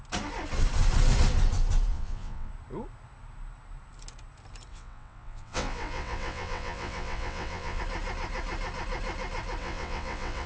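Volkswagen engine being cranked over on the starter without catching, to draw fuel up to its newly cleaned carburetors. A short, loud burst comes about half a second in, and steady, even cranking sets in about five and a half seconds in.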